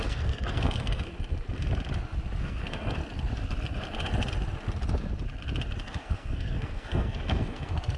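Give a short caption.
Mountain bike ridden fast down a dirt trail, heard from the handlebars: heavy wind buffeting on the microphone over a constant rapid rattle from a tripod clamped to the handlebars.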